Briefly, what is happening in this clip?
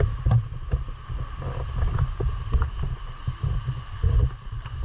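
Low, uneven rumble of wind and handling on a walking camera's microphone, with scattered knocks and footsteps.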